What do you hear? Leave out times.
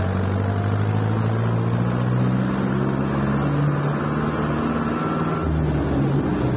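Steyr tractor's diesel engine running at full throttle under load, pulling a loaded trailer.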